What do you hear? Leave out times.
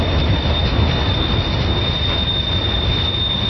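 Freight train's boxcars and tank cars rolling past, a steady rumble of steel wheels on rail throughout.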